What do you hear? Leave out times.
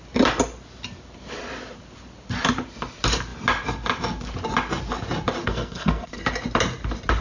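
Hand-held can opener punching into and cutting around the lids of tin cans: a run of quick metallic clicks and scrapes.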